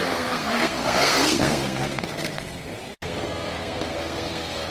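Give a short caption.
Several enduro dirt bike engines revving hard, their pitches wavering up and down under heavy load on a steep muddy climb.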